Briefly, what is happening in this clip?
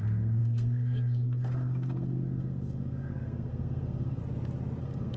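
Vehicle engine and exhaust droning inside the cabin.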